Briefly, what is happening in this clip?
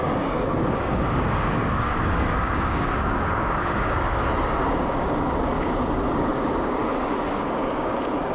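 Dualtron X Limited electric scooter riding at speed on asphalt: steady wind rush and buffeting on the microphone with tyre roar, and a thin steady whine from its hub motors.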